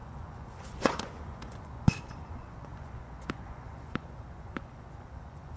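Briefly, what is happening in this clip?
Sharp pops of tennis balls being hit and bouncing on an outdoor hard court.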